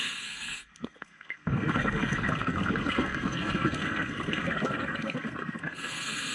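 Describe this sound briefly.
Scuba diver breathing through a regulator underwater: a hissing inhale through the demand valve alternates with a longer rush of exhaled bubbles, four breaths in turn.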